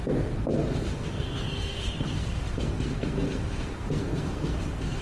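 Marker pen writing on a whiteboard: faint scratching strokes and small taps of the tip as letters are written.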